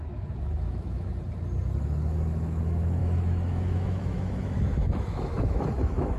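Cars driving across a railroad grade crossing as the gates lift: an SUV's engine hums steadily for a few seconds, then uneven gusty rumbling of wind on the microphone takes over.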